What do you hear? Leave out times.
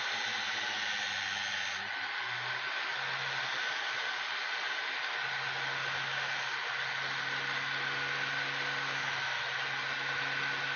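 Electric angle grinder running steadily with a high whine while the steel blade of a hand-forged sickle is ground on its abrasive disc.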